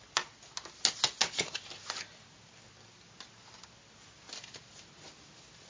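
Tarot cards being shuffled by hand to draw a clarifier card: a quick run of flicking clicks for about two seconds, then a few faint taps.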